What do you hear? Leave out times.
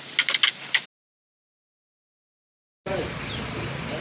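Golf balls struck off a driving-range turf mat.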